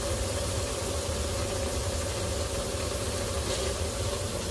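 Water running steadily from the faucet down the sink drain and through the garbage disposal, a constant rushing hiss with a low rumble, run to check the new install for leaks.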